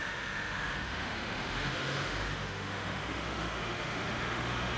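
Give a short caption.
Road traffic at a street junction: a car and a small van driving slowly through, engines running at low speed over a steady road noise.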